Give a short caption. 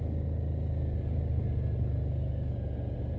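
Motorcycle engine running steadily as the bike is ridden at low speed.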